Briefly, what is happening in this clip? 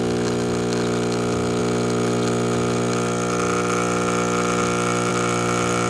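Breville Barista Express espresso machine's vibratory pump humming steadily as it pulls a shot of espresso.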